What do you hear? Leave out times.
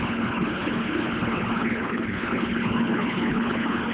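Two V8 pickups, a 1989 Chevy 350 and a 1979 Ford 400, pulling against each other on a tow strap.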